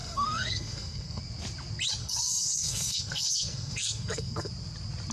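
Newborn macaque squeaking with short rising calls, then giving a few loud, harsh screeches about one and a half seconds in while its mother holds it down. A steady high insect drone runs underneath.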